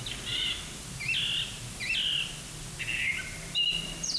Schluchsee, Deutschland - forrest
early evening end of may at the edge of the forest, before sunset; birds, distant saw, distant traffic. sennheiser ambeo headset